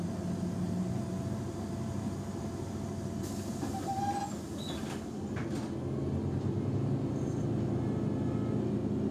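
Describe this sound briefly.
Articulated city bus's Mercedes-Benz OM457hLA 12-litre inline-six turbodiesel running.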